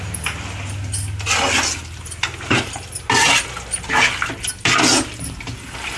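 Metal spatula scraping and knocking against a large metal kadai as raw chicken pieces are stirred and turned, in irregular strokes, the loudest about three and four and a half seconds in.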